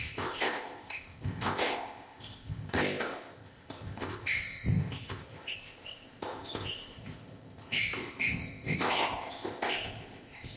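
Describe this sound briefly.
Squash rally.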